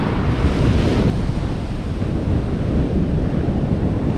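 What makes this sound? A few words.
surf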